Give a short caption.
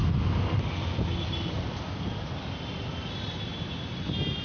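Road traffic heard from a moving motorcycle: the steady low noise of engines and tyres.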